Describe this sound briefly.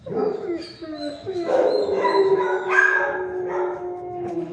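A dog howling in about five bouts, each starting with short barks and yips and ending in a long, steady howl that drops in pitch as it trails off.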